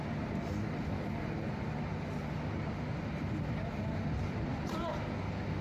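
Tennis ball struck by a racket, one sharp crack about four and a half seconds in, over a steady background murmur of spectators and a low hum.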